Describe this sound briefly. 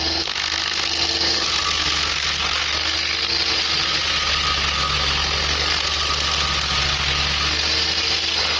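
Stump grinder's engine running hard as its toothed cutting wheel chews into a tree stump. The steady drone wavers in pitch as the wheel bites.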